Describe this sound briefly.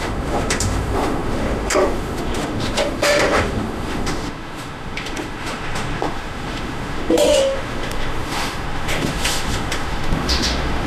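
Metal flower-stand parts clanking and clinking as they are handled and fitted together, in irregular knocks.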